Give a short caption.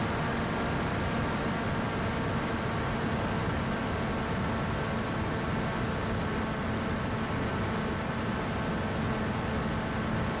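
Steady hiss over an even, unchanging hum: an RC plane's electric motor and propeller held at constant cruise throttle, heard through the onboard FPV audio.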